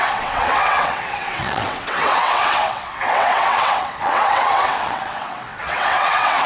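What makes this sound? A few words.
RC car motor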